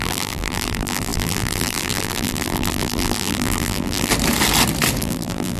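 Clear plastic packaging crinkling and rustling in the hands as a wall light switch is unwrapped, a dense run of irregular crackles over a steady low hum.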